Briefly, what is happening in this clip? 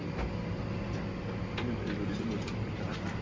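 Airbus A321 cabin ambience at the gate: a steady rush and hum of cabin air.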